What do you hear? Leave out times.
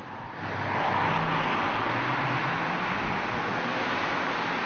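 Car tyre and road noise on a city street.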